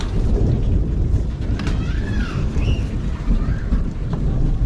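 Wind buffeting the microphone, a heavy, uneven low rumble, with a brief high call rising and falling about two seconds in.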